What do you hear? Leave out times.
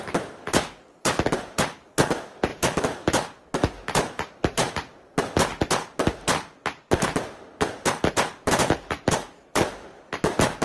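Hallmark Celebration 100-shot firework cake firing.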